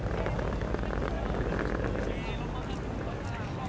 Soundscapes > Indoors
People chatting. You can hear voices of them like in a crowd Sound recorded while visiting Biennale Exhibition in Venice in 2025 Audio Recorder: Zoom H1essential